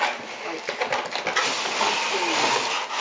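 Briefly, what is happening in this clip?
Cardboard packaging scraping and rustling as the inner tray slides out of a large toy-blaster box.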